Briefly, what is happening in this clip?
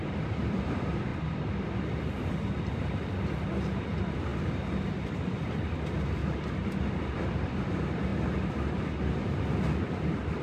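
Seoul Metro Line 4 subway train running at speed, heard from inside the car: a steady rumble of wheels on rail that does not change.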